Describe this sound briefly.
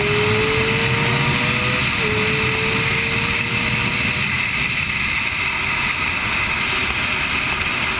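Motorcycle engine at speed on a race track, heard through heavy wind rush on an onboard camera.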